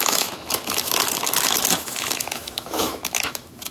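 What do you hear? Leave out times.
Plastic candy bag crinkling in irregular bursts as it is handled.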